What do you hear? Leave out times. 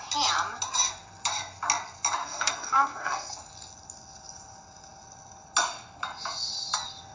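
Metal tongs scraping, stirring and tapping in a frying pan as an egg cooks, over the sizzle of the egg frying.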